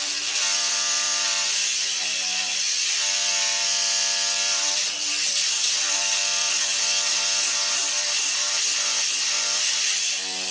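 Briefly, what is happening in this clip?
Electric toothbrush running with a steady buzz, its tone wavering as a cat chews on the moving brush head.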